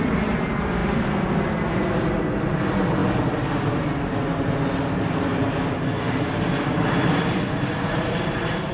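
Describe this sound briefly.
Boeing C-17 Globemaster III's four turbofan engines running as it passes low overhead on approach with its landing gear down.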